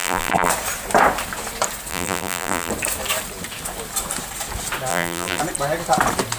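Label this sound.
wooden dock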